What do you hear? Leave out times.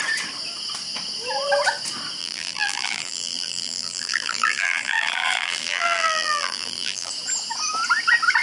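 Domestic fowl calling.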